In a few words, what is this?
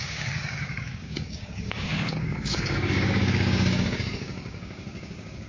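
auto-rickshaw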